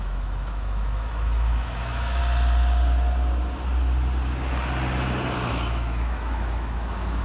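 Road traffic: a deep engine rumble with vehicles going by, swelling twice, about two and five seconds in.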